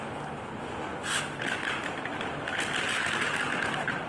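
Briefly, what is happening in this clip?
Light clicks and scrapes from a glass jar of carob molasses being handled and tipped over a bowl.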